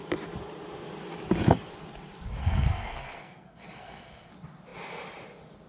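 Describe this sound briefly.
Honeybees buzzing around an opened hive.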